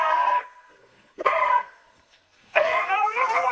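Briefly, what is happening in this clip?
A small dog barking and yelping in short bursts, later over the noise of a big wave breaking on a sandy beach.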